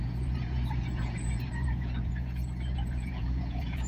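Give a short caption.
Diesel engine of a Tata Hitachi Shinrai backhoe loader running steadily while it scoops and lifts a bucket of gravel.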